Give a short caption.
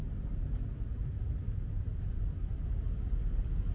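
Steady low rumble of road traffic passing along a busy city street.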